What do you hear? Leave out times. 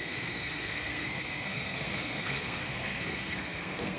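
Tap water running into a stainless steel sink as a fish is rinsed and rubbed by hand.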